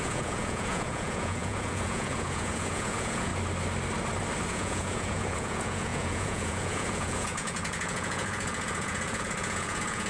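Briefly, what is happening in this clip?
Outrigger fishing boat's engine running steadily while under way, with water and wind noise around it.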